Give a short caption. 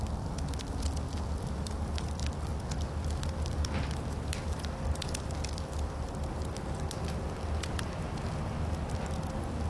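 Open fire burning, crackling with frequent sharp pops over a steady low rumble.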